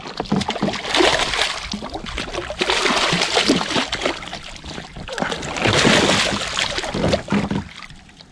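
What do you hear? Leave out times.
Water splashing and sloshing in irregular surges, with scattered knocks, around a small boat on the lake.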